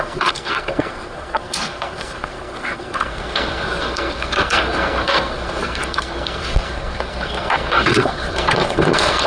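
Handling of a Samsung ML-2525W laser printer's plastic case while its screws are backed out with a Pozidriv screwdriver: scattered small clicks and knocks, busiest near the end. A faint low hum sets in about two and a half seconds in.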